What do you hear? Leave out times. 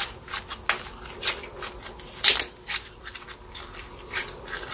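Clear slime being kneaded, stretched and folded by hand with glitter and makeup mixed in, giving a steady run of small sticky clicks and pops.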